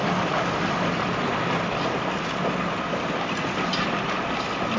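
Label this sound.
diesel locomotive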